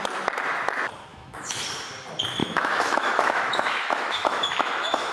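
Table tennis rally: the celluloid-type ball clicking rapidly back and forth off the bats and the table, in a reverberant sports hall, with a brief lull about a second in before the clicking resumes. Short high squeaks of players' shoes on the hall floor come in among the hits.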